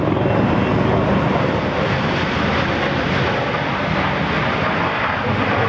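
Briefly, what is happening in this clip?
Boeing 737-800's CFM56-7 jet engines running during the landing roll-out on the runway: a steady, even roar.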